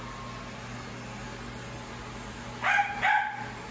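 Wahl Bravura mini clippers running with a steady hum while shaving inside a dog's ear, and a dog barking twice in quick succession about three seconds in.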